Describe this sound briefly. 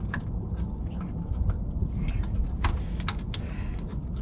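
Scattered clicks and light knocks as a caught sturgeon and a measuring tape are handled, over a steady low rumble.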